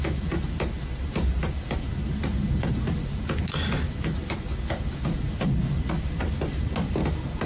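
A run of light clicks or ticks, roughly three a second, over a low steady hum; one sharper click about three and a half seconds in.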